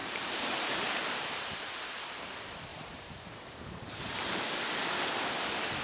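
Sea waves washing in on the shore: a rushing hiss that swells and fades twice, about four seconds apart. Wind rumbles on the microphone, strongest near the end.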